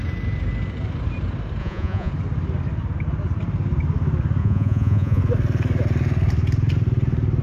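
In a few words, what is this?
vehicle engine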